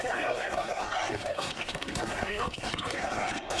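Pickup basketball game: several players and onlookers talking and calling out over each other, with a basketball bouncing on the court.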